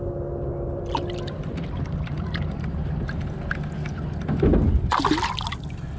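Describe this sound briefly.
Lake water sloshing and splashing as a bass is lowered into the water by hand and released.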